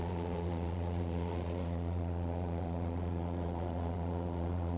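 Single-engine light aircraft's piston engine and propeller running at steady power, heard from inside the cabin as a constant, loud low drone.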